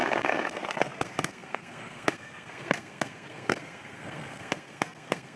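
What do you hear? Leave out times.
Aerial fireworks shells bursting.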